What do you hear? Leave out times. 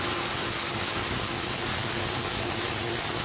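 Small test rocket engine with a 3D-printed nozzle firing continuously: a steady roar with a constant hum running through it.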